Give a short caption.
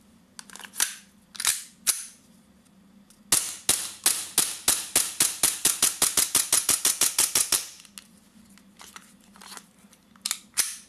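WE M&P 9 gas blowback airsoft pistol firing, each shot cycling the slide. Single shots come first.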